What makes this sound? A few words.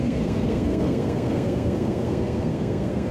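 ocean waves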